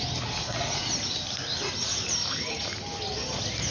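Birds chirping: short, high, falling chirps about once a second over a steady low outdoor background noise.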